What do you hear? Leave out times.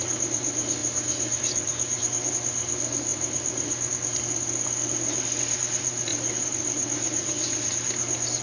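Crickets chirping in one continuous high trill, with a steady low hum underneath.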